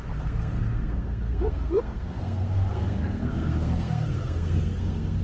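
Street traffic passing close by: the low, steady rumble of car engines, with a motorcycle's engine going past in the middle.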